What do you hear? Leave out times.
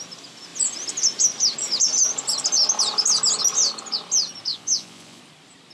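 Rapid, high chirping of small birds. A few scattered chirps come first.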